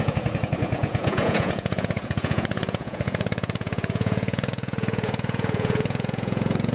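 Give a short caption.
Briggs & Stratton 16.5 HP I/C engine of an off-road Craftsman LT1000 lawn tractor running hard under load as the tractor drives through mud, its note rising and falling.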